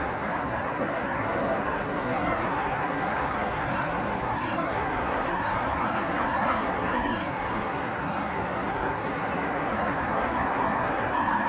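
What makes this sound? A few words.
bird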